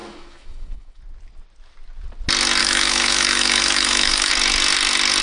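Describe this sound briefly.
Cordless drill running against a corrugated steel roof sheet: two long runs of a steady motor whine.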